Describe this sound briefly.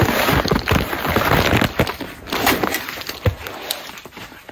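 Footsteps crunching and shuffling in snow, irregular steps with the rustle of clothing and gear.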